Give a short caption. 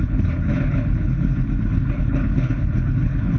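Light aircraft's piston engine and propeller running steadily at low taxi power, heard from inside the cockpit while the plane taxis.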